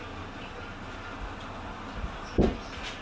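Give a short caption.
Stirring in a glass measuring cup with a silicone spatula: mostly quiet.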